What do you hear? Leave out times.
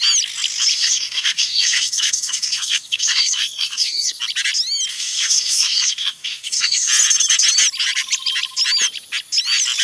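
Bird-lure recording of sooty-headed bulbuls (kutilang) in noisy, agitated chatter, mixed with the calls of small songbirds: a dense stream of rapid, high chirps.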